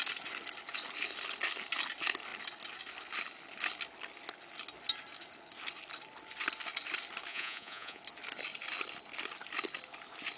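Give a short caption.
Dogs eating dry kibble from stainless steel bowls.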